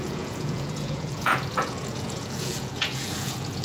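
Turnip and meat curry cooking in an aluminium pressure-cooker pot with a steady sizzle, while chopped coriander is stirred in. A few sharp clinks of a utensil against the pot sound through it.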